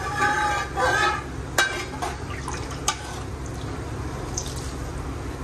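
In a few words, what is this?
pouring liquid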